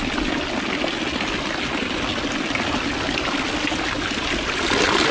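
Running water, a steady rushing and trickling noise that grows louder about four and a half seconds in.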